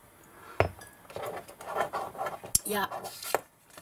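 Hard objects handled on a tabletop: a few sharp clinks and knocks, starting about a second in, with lighter rattling between them.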